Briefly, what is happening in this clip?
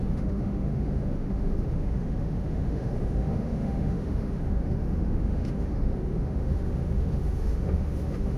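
Steady low rumble of a car's engine and tyres heard from inside the cabin while driving on a wet road.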